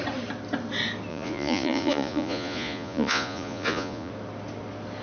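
Plastic X's-and-O's game pieces clicking as they are handled and set on the board: two short sharp clicks about half a second apart, three seconds in, over a steady low hum.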